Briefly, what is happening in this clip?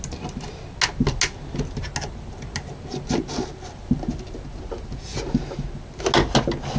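Irregular hard-plastic clicks, taps and scrapes from a Dyson Airblade's fan housing as it is handled and pried at to get it open.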